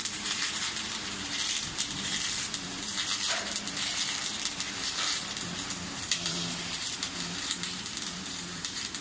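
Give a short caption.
Arc welding on a steel tank seam: a steady crackling sizzle from the welding arc, with a faint low hum underneath.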